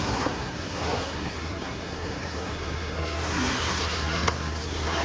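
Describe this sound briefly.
Small waves washing onto a sandy beach.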